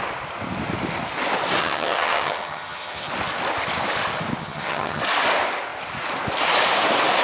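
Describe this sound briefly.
Small lake waves washing up onto a pebble beach.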